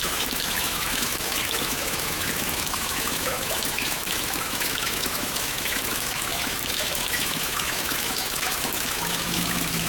Vix, France - Strong rain during a sad day
Into the small Vix village, rain is falling hardly. During an hiking, we are waiting since two hours this constant and strong rain stops. We are protected in a old providential wash-house.
31 July 2017